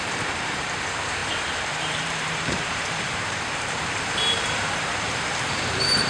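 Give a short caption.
Steady heavy rain with traffic driving through a flooded street: engines running and tyres splashing through standing water.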